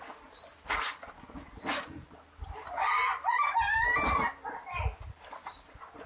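Soapy clothes being scrubbed, lifted and splashed by hand in a basin of water. A rooster crows about three seconds in, the loudest sound. A short, high, rising chirp repeats about every second and a half.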